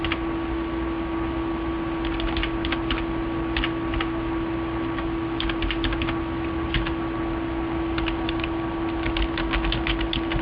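Computer keyboard typing: irregular short runs of keystrokes as a number is keyed in, the densest run near the end. A steady low hum sits underneath.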